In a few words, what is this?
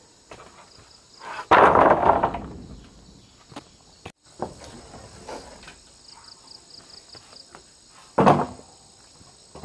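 knock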